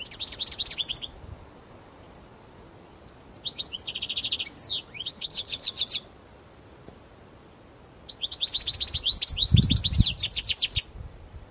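European goldfinch of the parva race singing in three bursts of rapid, high twittering trills: a short one at the start, a longer one from about four to six seconds, and the longest from about eight and a half to eleven seconds, with pauses between.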